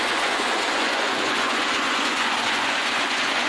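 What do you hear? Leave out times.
Four-wheeled mechanical corn thresher running steadily while shelling cobs: a loud, dense, unbroken noise of the threshing machine with kernels and husks passing through it.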